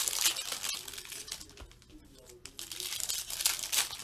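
Foil wrapper of a trading-card pack crinkling and tearing as hands peel it open, in bursts that are loudest near the start and again near the end.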